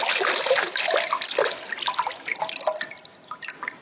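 Water poured from a glass into the water-filled basin of a baptismal font, splashing and trickling into it, then thinning to scattered separate drips near the end.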